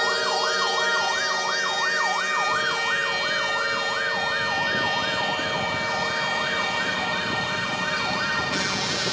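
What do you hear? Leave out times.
Truck air horns sounding long, held chords together.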